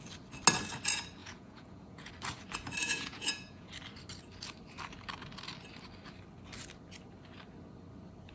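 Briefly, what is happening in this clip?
Kitchen utensils and dishes making scattered light clinks, taps and scrapes.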